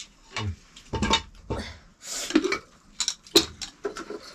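Metal dishes and utensils clinking and knocking together in a string of sharp, irregular clatters.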